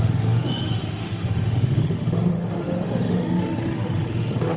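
Street traffic: the steady rumble of vehicle engines running and passing close by.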